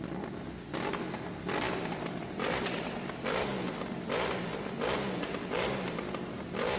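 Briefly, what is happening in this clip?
Ducati Multistrada 1200S's 1198 cc 90-degree L-twin engine running through a newly fitted Arrow aftermarket exhaust.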